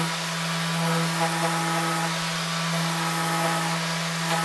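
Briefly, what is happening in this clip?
Electric random orbit sander running steadily against a painted cabinet frame, sanding down built-up paint, with a constant low motor hum and the hiss of the pad on the surface.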